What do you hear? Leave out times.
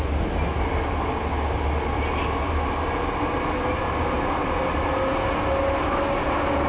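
Nose Electric Railway 5100-series resistance-controlled train running, heard aboard: a whine rises in pitch as the train picks up speed.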